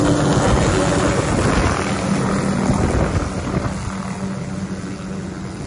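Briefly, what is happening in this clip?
MD 500 light turbine helicopter lifting off and climbing away, with rotor chop and turbine noise carrying a steady tone.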